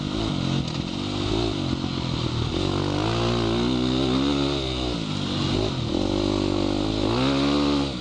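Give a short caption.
Dirt bike engine heard from the rider's helmet, revving up and easing off again and again through gear changes while riding a motocross track.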